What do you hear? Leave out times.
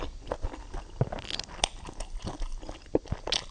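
Close-miked eating sounds: a mouthful of chewy food in chili-oil sauce being chewed, with wet smacks and clicks at an irregular pace.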